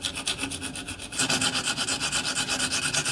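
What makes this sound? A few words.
file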